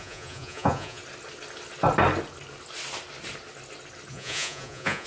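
Spinach puri frying in a wok of hot oil, with a quiet background broken by a few sharp pops and knocks; the loudest comes about two seconds in.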